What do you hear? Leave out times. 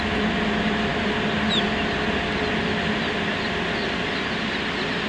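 Day-old chicks peeping.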